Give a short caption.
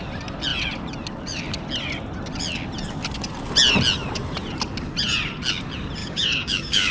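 A flock of gulls, the anglers' "liar birds", calling over and over, many overlapping calls, busier in a few stretches.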